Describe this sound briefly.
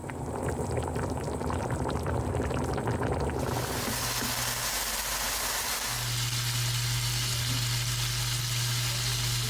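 Kimchi stew with canned tuna simmering and bubbling in a steel pot.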